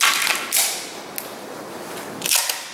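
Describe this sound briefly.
Handling noise from a wooden hammer handle: about five sharp clicks and knocks, irregularly spaced, over a quiet background.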